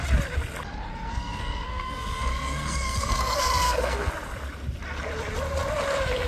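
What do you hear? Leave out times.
Electric motor of an RC tunnel-hull racing boat whining at speed on the water, its pitch rising and falling with the throttle.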